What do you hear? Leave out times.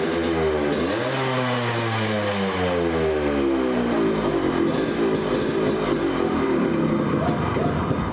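Yamaha RX100's single-cylinder two-stroke engine running and being blipped.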